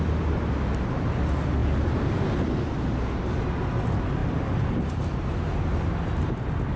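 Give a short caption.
Steady street traffic noise.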